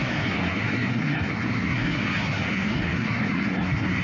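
Underground mine ventilation fan running in stall against an almost blocked airway: a loud, steady rushing with a low rumble and a hiss that swells and eases slightly. It is a sound likened to the blowing of an old train, and it is taken as a warning of premature fan failure.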